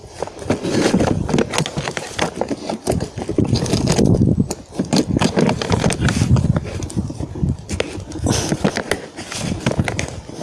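Hard plastic toolbox being handled and closed inside a motorcycle's plastic top case: a steady run of irregular clicks, knocks and scrapes of plastic on plastic, with gloved hands rubbing against it.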